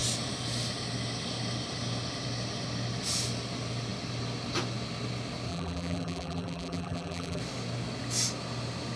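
Industrial hose-fed steam iron pressing trouser cloth: short hisses of steam every few seconds over a steady low hum, with a single click about four and a half seconds in.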